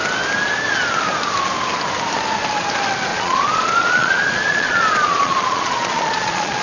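Emergency-vehicle siren wailing in slow rises and falls, about one cycle every four seconds, over a steady hiss of heavy rain.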